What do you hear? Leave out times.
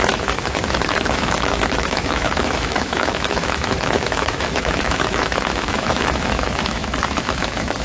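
Spring rain falling, many small drops pattering and ticking in a dense, even patter.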